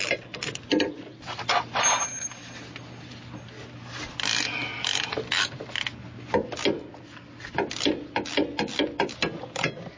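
Hand ratchet clicking as it backs off the rear hub assembly's mounting nuts with a 13 mm socket on an extension, the clicks coming in quick runs that grow denser near the end. A short scraping sound comes about four and a half seconds in.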